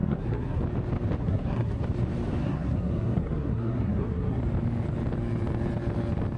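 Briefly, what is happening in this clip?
Wind buffeting an action camera's microphone on a moving Honda Forza 350 scooter, with the engine and road noise running steadily underneath.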